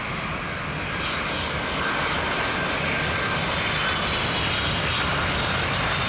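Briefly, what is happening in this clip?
Jet airliner engines.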